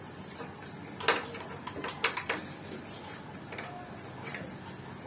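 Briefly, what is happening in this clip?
Scattered sharp metal clicks of an L-shaped hex key working a bolt at the brake lever on an Odessy Ritz 20-inch folding bike's handlebar.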